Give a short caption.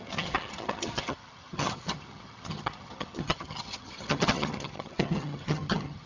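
Fists pounding on a glass-paned metal-framed door, an irregular string of sharp knocks and rattles.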